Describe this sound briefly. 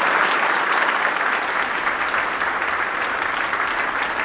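Crowd clapping and cheering to greet a rocket's liftoff, a dense steady patter of claps.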